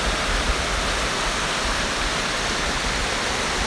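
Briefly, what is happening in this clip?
Mountain river rushing over rocks in whitewater: a steady hiss of running water.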